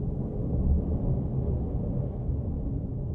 Puerto Percy, Primavera, Magallanes y la Antártica Chilena, Chile - storm log - puerto percy pier pipe drone
Puerto Percy, abandoned pier, rusty handrail inside pipe, wind SW 20km/h, ZOOM F!, XYH-6 cap
Campamento Puerto Percy, build by the oil company ENAP in 1950, abandoned in 2011. (Within the last two years the history substance was shrinking. Wild building material extraction destroyed the place dramatically.)
Región de Magallanes y de la Antártica Chilena, Chile